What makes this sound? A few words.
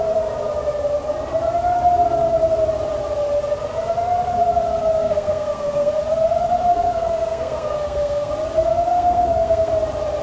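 siren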